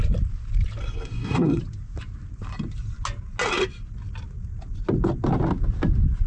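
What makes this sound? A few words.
pouring water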